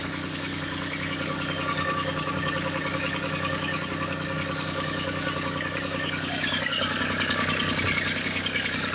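Diesel engine of a Cat 302.5 mini excavator idling steadily, just after being started, a little louder in the second half.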